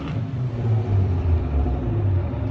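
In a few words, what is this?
car engine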